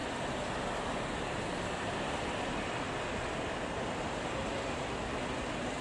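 Steady outdoor background noise: an even hiss and rumble with no distinct events.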